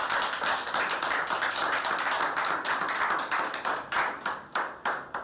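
A small group of people applauding, dense hand clapping that thins out and fades near the end.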